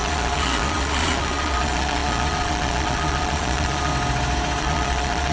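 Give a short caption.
American LaFrance front-loader garbage truck's diesel engine idling steadily, with a faint steady whine and a faint repeating beep over it.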